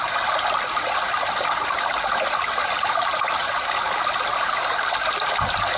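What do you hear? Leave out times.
Shallow creek flowing over rocks: a steady, faint rushing and trickling of water, with occasional small splashes.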